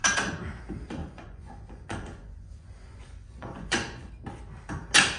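Metal suspension parts clunking and scraping as a coilover assembly is slid and knocked into place: two knocks close together at the start, single knocks a couple of seconds apart, and the loudest near the end.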